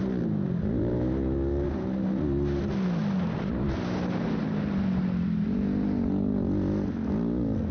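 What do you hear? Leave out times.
Race ATV quad's engine heard from on board, its pitch rising and falling over and over as the rider accelerates and backs off around a dirt motocross track.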